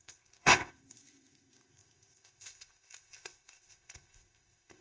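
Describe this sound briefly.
Boxes and packaging being handled on a table.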